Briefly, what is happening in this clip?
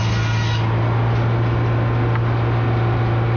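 Frick sawmill's large circular saw blade cutting through an oak cant.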